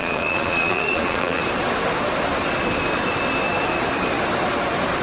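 Fire truck engine running steadily, as a continuous mechanical noise, likely the aerial ladder truck keeping its engine up to power the ladder. A faint high whistle comes and goes in the first few seconds.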